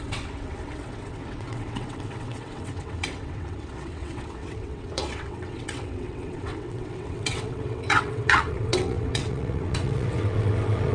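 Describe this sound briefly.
Jackfruit and thick coconut milk sizzling steadily in a metal wok over a gas burner.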